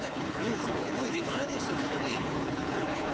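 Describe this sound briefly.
Wind buffeting the microphone, a steady rushing noise, with indistinct talk half-buried under it.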